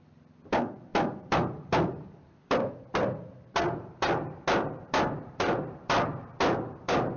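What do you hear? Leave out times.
Hammer striking a wooden board overhead: faint taps.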